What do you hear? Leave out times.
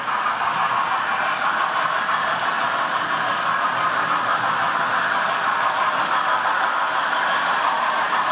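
Model railway trains running on their tracks.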